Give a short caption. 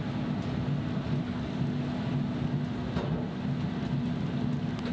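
Steady roar of a commercial gas wok burner and kitchen extractor running, with a constant low hum.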